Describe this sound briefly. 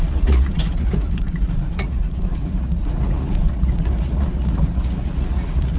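Car driving over a grassy field track, heard from inside the cabin: a steady low drone from the engine and body, with scattered clicks and knocks.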